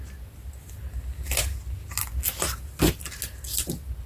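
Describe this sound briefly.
A scattered series of short, light taps and clicks from hands working with paper and ink pads.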